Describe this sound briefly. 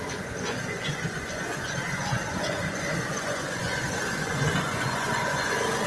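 Steady street traffic and engine noise, growing gradually louder.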